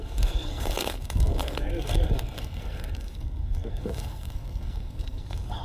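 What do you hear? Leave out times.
Dry reeds rustling and crackling close to the microphone.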